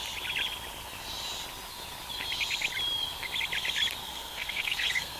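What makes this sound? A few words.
bird chicks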